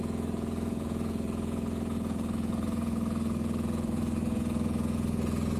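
Portable generator engine running steadily and loudly at a constant speed, an even drone with a rapid firing beat.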